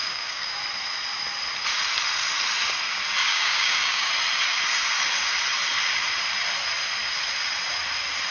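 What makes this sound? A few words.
sizzling food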